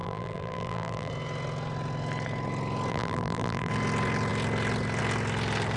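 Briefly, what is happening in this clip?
Kamov Ka-26 helicopter, with its coaxial rotors and twin nine-cylinder radial piston engines, flying a low pass.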